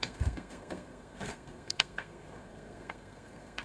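Scattered taps, scrapes and rustles of a cat pawing and pouncing among shoes on a concrete entryway floor while chasing a cockroach. There is a soft thump about half a second in and a sharp click about two seconds in.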